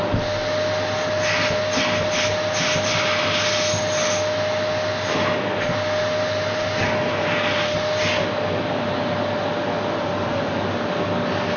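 Vacuum cleaner running through its bare hose: a steady motor whine over rushing air. In the first half there is a run of short hissing surges in the airflow, with a few more near the middle.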